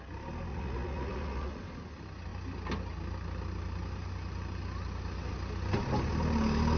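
Heavy diesel engine running while pulling a truck stuck in mud: steady at first, then revving harder under load from about five and a half seconds in and loudest near the end.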